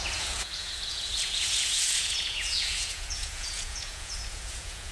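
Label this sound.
branches rustling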